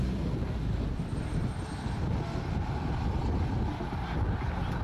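Car engines running at low revs close by, a steady rumble, mixed with wind buffeting the microphone.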